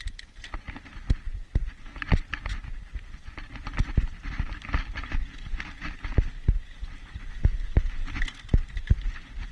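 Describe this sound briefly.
Mountain bike riding over a rough dirt trail.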